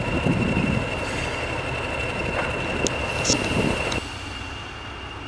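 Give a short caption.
British Rail Class 40 diesel locomotive 40106, its English Electric 16-cylinder engine giving the class's high turbocharger whistle.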